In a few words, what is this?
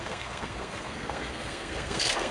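waves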